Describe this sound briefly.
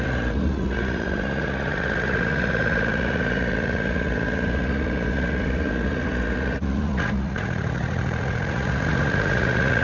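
John Deere 770 compact tractor's three-cylinder diesel engine running steadily while driving along.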